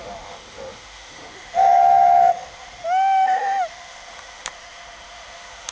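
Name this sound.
steam whistle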